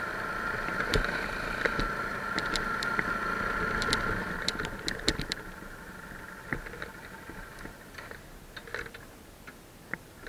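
Muffled motorcycle riding over loose gravel, with a steady running noise and many sharp ticks of stones. About halfway the steady noise drops away, leaving scattered ticks of gravel.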